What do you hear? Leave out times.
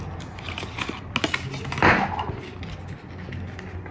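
Hands handling a MagSafe charger and its paper-and-cardboard packaging: faint rustling with scattered light clicks and taps.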